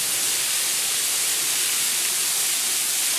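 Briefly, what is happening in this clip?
Steady hiss of falling water: a thin waterfall spilling over rock amid falling rain and sleet.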